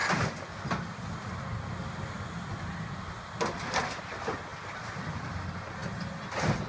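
Caterpillar hydraulic excavator's diesel engine running steadily while it demolishes a building, with several sharp crashes and clatters of debris being grabbed and dropped.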